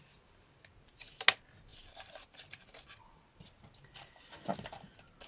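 Folded card stock being handled and pressed flat on a cutting mat: light scattered rustles and clicks, with one sharp tap about a second in.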